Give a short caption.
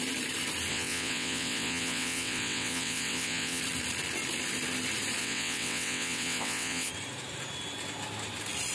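Gas cutting torch running with a steady hissing flame as it cuts into a steel motorcycle muffler to remove its internal baffles.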